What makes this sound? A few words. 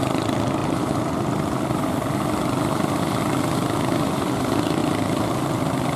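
boat engine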